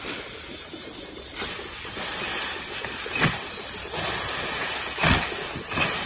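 Tall grass rustling and swishing as it is gathered and cut by hand, with a few short, sharper swishes.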